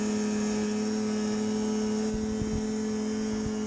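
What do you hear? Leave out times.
Old Polaris snowmobile's two-stroke engine running hard at high, steady revs under way.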